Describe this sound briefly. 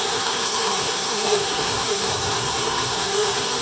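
Electric drill boring a hole through the wooden inside of a kayak. A short burst that spins down.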